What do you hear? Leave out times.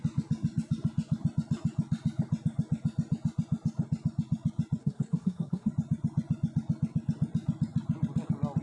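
Longtail boat engine running steadily with the boat under way, a rapid, even putter.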